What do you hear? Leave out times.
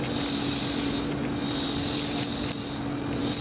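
Stick (arc) welding on a steel frame.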